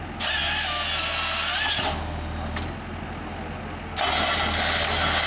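GP-35A forestry processor head on a tracked excavator working a log, two loud harsh bursts about a second and a half long each, over the steady hum of the excavator's engine.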